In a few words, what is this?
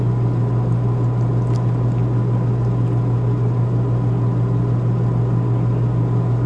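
electrical hum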